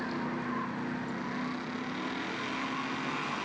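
Drag-race engine running loud and held at high revs while a pickup truck does a burnout, spinning its rear tyres into smoke.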